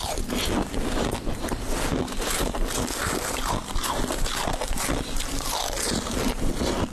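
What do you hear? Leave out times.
Close-miked crunching and chewing of freezer-frost ice in the mouth: a dense, unbroken run of crisp crunches.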